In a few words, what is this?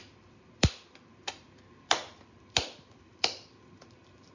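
meat patty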